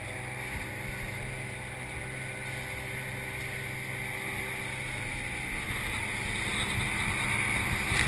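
Johnson outboard motor running at speed as the boat planes, with the steady rush of the wake and spray. The sound grows louder toward the end, and a few sharp knocks and splashes come near the end.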